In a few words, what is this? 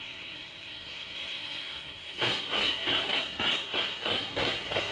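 freight train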